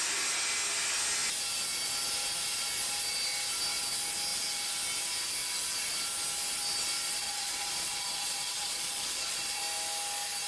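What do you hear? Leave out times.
A DeWalt 20V Max cordless circular saw rips a long cut through grooved plywood.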